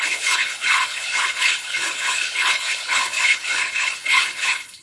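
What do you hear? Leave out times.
A metal spatula scraping and stirring around the inside of a wok of hot cooking oil, ringing the pan.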